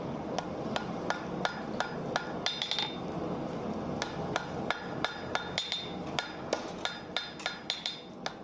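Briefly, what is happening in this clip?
Hand hammer striking hot iron stock on an anvil in quick runs of blows.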